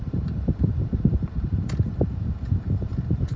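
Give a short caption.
Low rumble inside a car's cabin, with a few faint clicks and crinkles from a small paper badge packet being handled.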